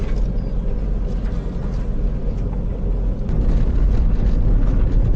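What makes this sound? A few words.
car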